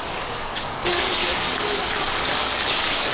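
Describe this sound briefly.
Eating noodles from a stainless steel bowl.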